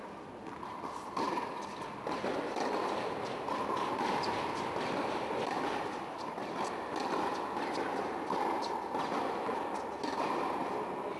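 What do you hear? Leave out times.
Tennis rally.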